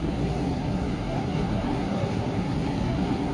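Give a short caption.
Fast floodwater rushing over rocks and a low wall, a steady noise of churning water.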